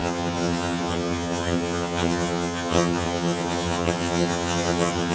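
Steady rainfall on a wet marble courtyard: an even hiss dotted with many small drop patters and splashes.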